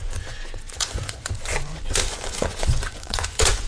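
Clear plastic shrink wrap on a sealed trading-card box crinkling and tearing as it is handled and pulled off, in a run of short crackles with a sharper one near the end.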